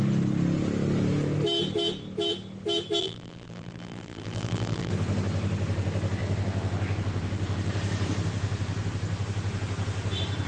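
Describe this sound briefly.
Yamaha MT-25's parallel-twin engine running with some revving.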